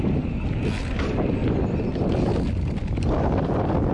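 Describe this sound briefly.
Wind rushing over the microphone of a camera carried on a moving bike, a steady loud noise with a few short clicks and rattles.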